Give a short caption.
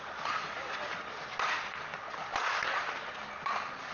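Badminton rally.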